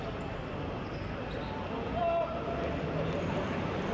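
Small-sided football match sound: a steady background din with players' voices, a sharp ball kick right at the start, and one loud shouted call a little past halfway.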